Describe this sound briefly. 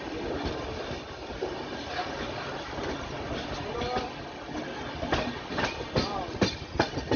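Passenger train running at speed, heard from an open coach door.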